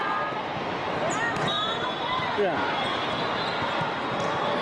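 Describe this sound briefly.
Din of an indoor volleyball tournament hall, echoing: many voices from players and spectators, with a few sharp volleyball hits during a rally. Short high tones recur throughout.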